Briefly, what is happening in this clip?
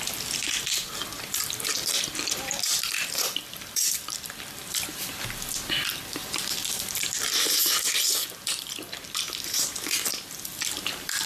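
Close-miked eating: stewed chicken pulled apart by sauce-covered fingers and bitten, with wet chewing and lip smacks. The sound is a steady run of irregular wet clicks and smacks.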